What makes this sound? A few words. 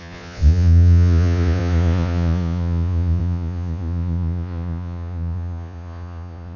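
vehicle engine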